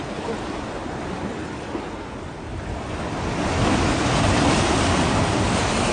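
Waves washing and wind outdoors, a steady noise that swells louder about halfway through.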